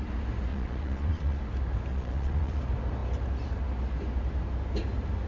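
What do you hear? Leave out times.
Steady low rumble of outdoor street noise, such as passing traffic, with a few faint ticks.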